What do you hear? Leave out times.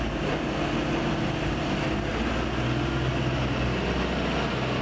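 Tractor diesel engines working a silage clamp: a Valtra T214's six-cylinder diesel runs hard under load as it pushes up grass, its engine note rising and falling.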